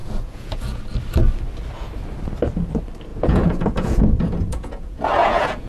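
Commodore 64 motherboards knocking and clattering against each other as they are rummaged in a cardboard box and one is lifted out: several sharp knocks, then a short scraping rustle about five seconds in.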